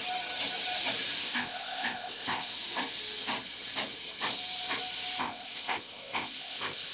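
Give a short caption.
Steam locomotive Reno, a 4-4-0, under way: a steady rhythm of exhaust chuffs over continuous steam hiss.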